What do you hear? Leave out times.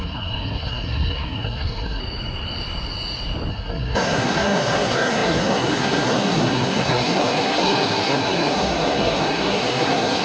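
F-35's Pratt & Whitney F135 turbofan running at taxi power: a steady jet rush with a high, constant whine.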